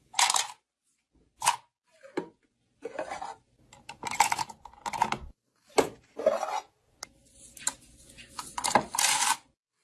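Clay bead bracelets and clear plastic containers being handled: a string of short clacks and rustles at irregular intervals, with brief silences between.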